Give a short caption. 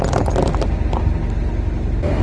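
A car's engine running low as its tyre rolls slowly over objects, with sharp crackles, pops and scraping as the things under the wheel are crushed, in several short bursts.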